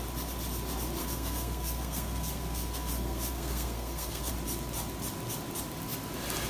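Graphite pencil scratching on sketchbook paper in faint, quick strokes, thinning out near the end.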